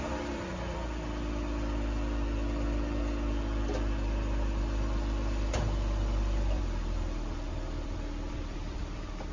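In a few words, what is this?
car engine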